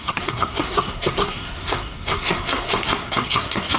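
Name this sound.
airsoft gun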